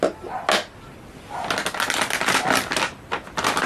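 Clicks and plastic clatter from handling a clear acrylic hinged stamping platform as it is closed up: two sharp knocks in the first second, then a quick run of small clicks and rustles.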